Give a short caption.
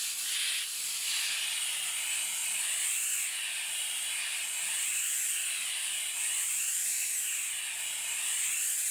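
McCulloch handheld steam cleaner, its nozzle tip removed, letting out a steady, loud hiss of pure steam pressed flat against a degreaser-soaked fabric seat belt, the steam blowing straight through the webbing to lift grease out.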